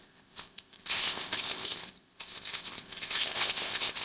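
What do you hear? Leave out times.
Plastic snack wrappers and bags crinkling and rustling in repeated bursts as packaged snacks are handled and packed into an insulated lunchbox.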